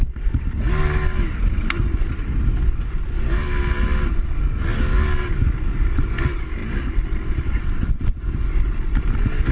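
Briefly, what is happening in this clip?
KTM enduro dirt bike engine, revving up and falling back again and again as the rider works the throttle and gears along the trail. It comes with rattling and clatter from the bike, and a few sharp knocks, about three of them.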